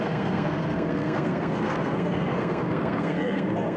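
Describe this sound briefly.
Steady jet noise from a formation of Aermacchi MB-339 trainers, single-engine Rolls-Royce Viper turbojets, flying past.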